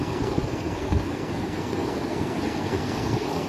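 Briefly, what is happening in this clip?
Ocean surf breaking and washing up the beach.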